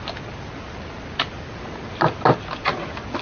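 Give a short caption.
Plastic power adapter and USB cable being handled and set down on a wooden desk: a few light clicks and knocks.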